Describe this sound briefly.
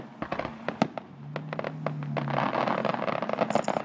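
Aerial fireworks shells bursting: sharp bangs at irregular intervals, with spells of dense crackling between them.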